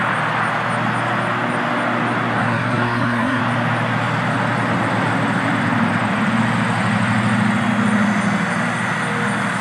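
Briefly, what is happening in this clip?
Steady rushing of light wind outdoors, with a faint low hum that swells and fades several times.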